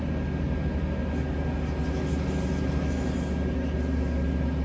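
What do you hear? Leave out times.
Steady low machinery drone with a faint high steady whine, heard close to a Boeing 787-10's nose gear while a towbar tug pushes it back.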